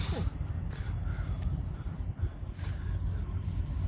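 Steady wind rumble on the microphone, with a few short, faint bird calls.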